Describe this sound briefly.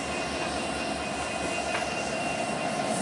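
Canadian Pacific diesel-electric locomotives passing slowly at close range, engines running with a steady low throb and a whine. Several short, loud bursts of noise cut through it.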